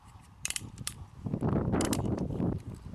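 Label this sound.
toy gun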